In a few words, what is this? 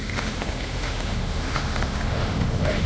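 footsteps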